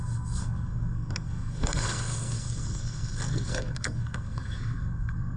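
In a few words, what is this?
fishing rod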